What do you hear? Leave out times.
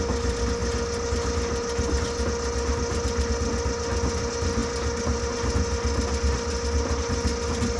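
Electric drain-cleaning machine running steadily, its motor and spinning cable making a steady whine over a noisy hum, as it works through a grease clog in a kitchen drain line.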